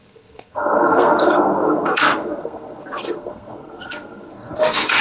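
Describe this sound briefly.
Gas enamelling kiln being lit: a couple of clicks.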